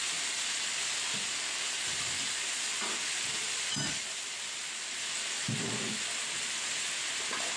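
Steady sizzling of frying: galunggong (round scad) in hot oil in one pan and cabbage cooking in a wok beside it. A single sharp knock about three and a half seconds in is the loudest moment.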